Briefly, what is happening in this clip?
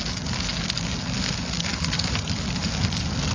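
Riding noise from a KhVZ Sputnik bicycle rolling over rough, cracked asphalt: a steady low rumble with hiss, broken by a few sharp clicks from bumps.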